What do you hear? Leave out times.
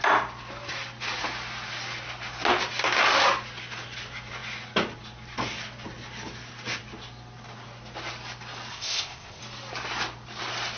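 Paper towels pulled and torn off a roll and crumpled in the hands at a workbench.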